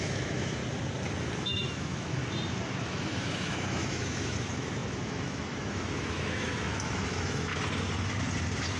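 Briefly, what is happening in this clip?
Busy street traffic noise.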